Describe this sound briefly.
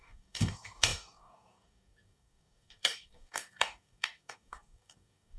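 Scattered small clicks and taps from an iPhone SE (2020) and a precision screwdriver being handled on a silicone repair mat.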